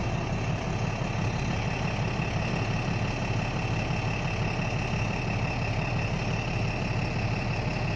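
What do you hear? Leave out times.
Large truck's engine running steadily with a low hum, heard from inside the cab.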